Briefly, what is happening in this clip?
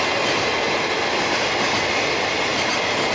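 Long electric freight train of loaded container wagons rolling past, wheels clattering over the rail joints with a steady rumble.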